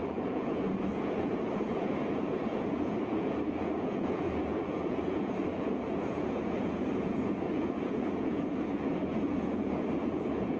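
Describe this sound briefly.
Metro train running at speed through a tunnel, heard from inside the carriage: a steady, loud rumble of wheels on rail.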